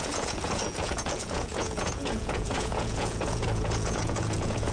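A squad of soldiers running in on foot: many quick, overlapping footsteps. A low steady drone comes in near the end.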